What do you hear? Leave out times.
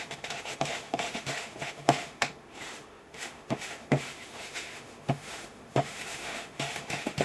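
Wooden spoon stirring and scraping a stiffening biscuit dough of creamed butter, sugar, egg and flour in a plastic mixing bowl, with irregular knocks of the spoon against the bowl's sides.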